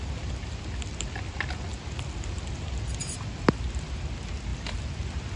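Light rain pattering, with a steady low rumble underneath and scattered sharp ticks and crackles from a freshly lit tinder bundle of pine needles and tulip poplar bark catching fire.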